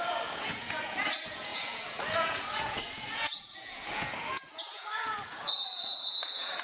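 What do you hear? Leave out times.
Basketball game in a gym: a ball dribbling and bouncing on the hardwood floor amid spectators' and players' voices in an echoing hall.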